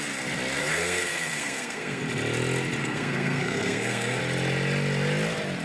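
An old motorcycle engine revving hard and unevenly as the bike churns through deep mud ruts, its pitch climbing and dropping several times as the rider works the throttle, and falling away near the end.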